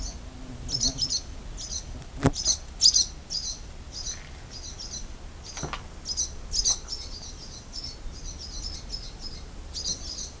Grass Lake Sanctuary - Barn Swallows
Barn swallows flying in and out of the barns lower level, where their nests are.
MI, USA, 18 July 2010